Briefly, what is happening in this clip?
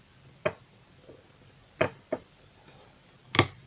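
Handling sounds of decoupage on a glass bottle: a few sharp light clicks of the brush and fingers against the glass.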